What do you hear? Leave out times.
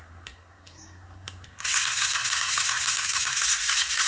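Battery motor unit of an electric flopping-fish cat toy, out of its plush body, running with a rapid mechanical rattle as its wagging arm swings.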